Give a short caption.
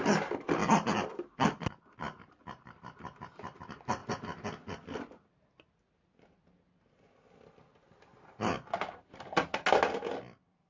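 Irregular bursts of animal-like grunting and squealing for the toy pigs as they are handled, mixed with short knocks and clatter of plastic toy kitchen pieces.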